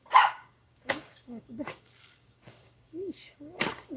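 A dog barks once, sharply, about half a second in; this is the loudest sound. After it come faint voices and two sharp clicks.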